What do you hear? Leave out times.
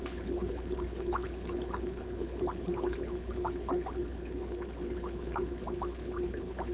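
Aquarium air bubbles rising in continuous streams and bubbling at the water surface, a dense irregular patter of small blips and pops. A steady low hum runs underneath.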